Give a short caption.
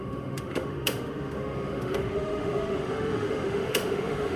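Jewellery laser welder pulsing while gold ring claws are retipped with fine wire.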